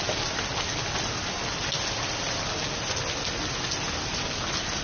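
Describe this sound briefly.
Steady rain falling on leafy plants and a wooden bench: an even hiss crowded with many small, crisp drop hits.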